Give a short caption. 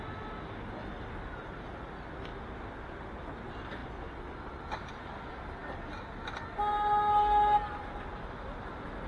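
Steady road traffic noise from cars passing through a city intersection.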